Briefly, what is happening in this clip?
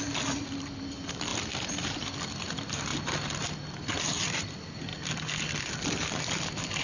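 Thin plastic strip crinkling and rustling in irregular crackles as it is wrapped and tied around a seedling's graft joint.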